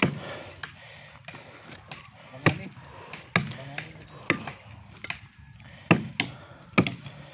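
A bolo chopping into the trunk of a small standing tree near its base: about a dozen sharp wooden chops at an uneven pace, some close together in pairs.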